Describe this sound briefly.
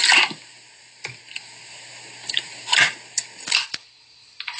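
Clear slime being squeezed and stretched by hand, with dense clicking and popping in bursts.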